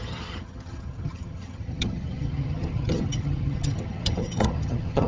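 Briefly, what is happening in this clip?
Knocks and clicks of a plastic oil bucket, funnel and screw cap being handled.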